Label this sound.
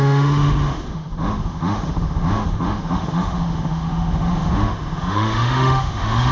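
RC car engine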